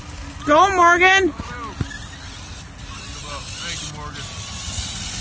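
A person's voice: one short, wavering call about half a second in, over a faint steady background.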